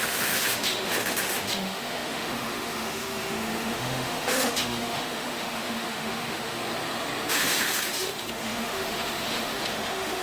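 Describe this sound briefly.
Vax cordless stick vacuum running steadily over a shaggy rug. Its sound swells into brief louder rushes several times.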